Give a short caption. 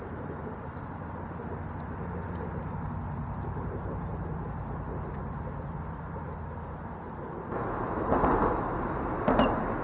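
A steady low hum.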